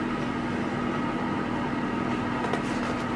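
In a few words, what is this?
hum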